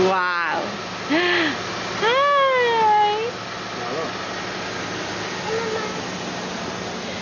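Excited human voices making wordless exclamations, with one long exclamation about two and a half seconds in whose pitch rises and then falls, over a faint steady hum.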